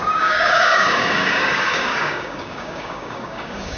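A horse whinnying once, a call of about two seconds that fades away.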